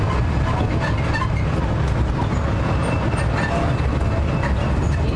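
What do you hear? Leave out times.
Steady low rumble of wind and road noise from travelling along a street, with a few faint wavering tones above it.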